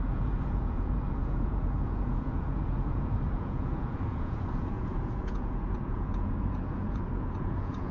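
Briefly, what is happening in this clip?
Inside the cabin of an Audi A4 B9 with a 2.0-litre four-cylinder turbo petrol engine and automatic gearbox, cruising at highway speed: a steady low rumble of tyre, road and engine noise.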